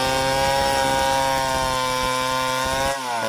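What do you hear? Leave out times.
Two-stroke chainsaw at full throttle, ripping lengthwise through a mahogany log in a freehand milling cut.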